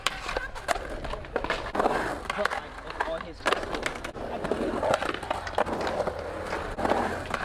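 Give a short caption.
Skateboard rolling on concrete and grinding along a metal rail, with repeated sharp clacks of the board and wheels hitting the ledge and ground.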